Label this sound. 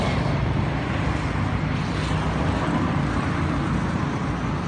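background rumble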